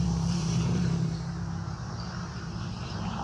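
A motor engine running steadily with a low hum.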